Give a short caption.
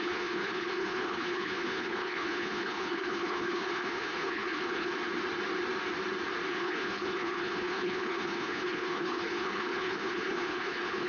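Philips stainless-steel electric kettle heating water, making a steady hiss that does not change.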